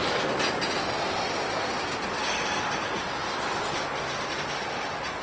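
Kansas City Southern freight train rolling past: a steady rumble of cars on the rails with scattered clicks from the wheels.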